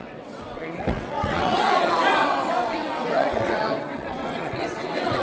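A heavy thud as a wrestler crashes into an opponent in the ring corner, with a second, smaller thud about a second and a half later. Crowd voices shout and chatter from about a second in.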